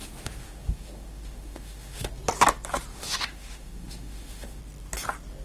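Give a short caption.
Pokémon trading cards being flicked through and slid one past another by hand: a run of short, sharp snaps and swishes.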